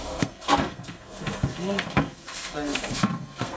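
People talking in a room, with several sharp clicks and knocks mixed in during the first half.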